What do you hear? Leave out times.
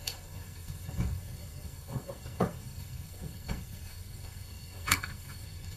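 Milk-based white sauce simmering in a frying pan: scattered soft pops and blips from bubbles bursting.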